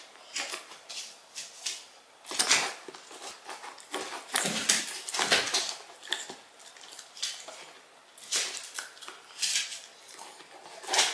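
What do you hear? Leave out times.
Small Shiba Inu's claws and paws clicking and scrabbling on a wooden floor as she rears up on her hind legs and drops back down. The clicks come in irregular flurries with short pauses between them.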